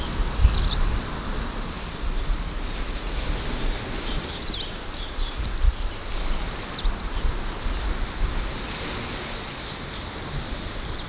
Small pier, Sound of the waves, Birds singing